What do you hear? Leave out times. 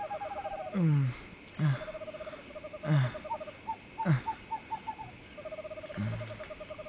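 Night ambience of insects chirring steadily, with trains of short trilling calls like frogs.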